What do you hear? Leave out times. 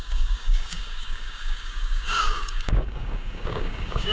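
Action camera underwater.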